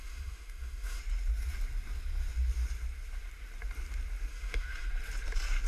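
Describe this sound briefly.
Wind buffeting a pole-held action camera's microphone as a snowboard runs downhill: a steady low rumble with scattered scrapes of the board over snow.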